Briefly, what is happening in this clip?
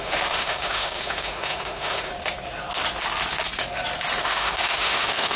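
Clear plastic packaging crinkling and rustling in the hands as a boxed kit is unwrapped, with irregular sharp crackles.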